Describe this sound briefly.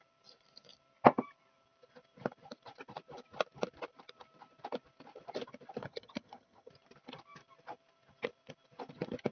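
Blue plastic spatula stirring a thick, wet SLS and sodium sulphate paste in a clear bowl: faint, irregular clicks and scrapes.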